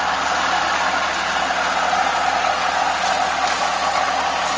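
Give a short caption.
Kubota ARN460 combine harvester running steadily, its engine and threshing works turning over while rice stalks are hand-fed into the header.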